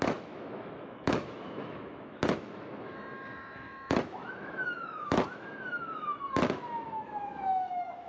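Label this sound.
fireworks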